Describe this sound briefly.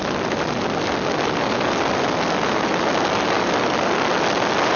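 Yamaha R1 inline-four motorcycle engine of a Locost race car running hard, heard from an onboard camera under heavy wind rush on the microphone. The sound swells and eases by turns through the laps of acceleration and corners.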